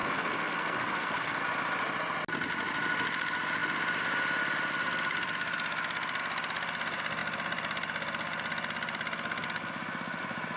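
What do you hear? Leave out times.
Two-wheel walking tractor's single-cylinder diesel engine running steadily under load as it hauls a trailer of rice sacks through paddy mud, with a dense knocking beat.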